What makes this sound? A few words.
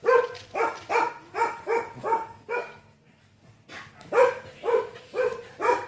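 dog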